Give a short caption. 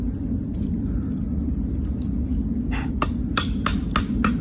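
Runs of sharp wooden knocks and clicks as green bamboo sticks are handled and tapped together by a campfire, three short bursts of several knocks each. Behind them a steady high insect drone.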